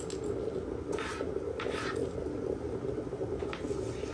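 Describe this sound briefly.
Kitchen knife chopping an onion on a plastic cutting board: irregular sharp taps of the blade on the board.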